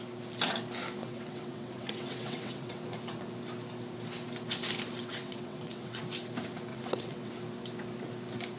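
Kittens playing: faint, scattered pattering and scratching of small paws and claws on the hearth, with a brief louder scuffle just under a second in. A faint steady hum lies underneath.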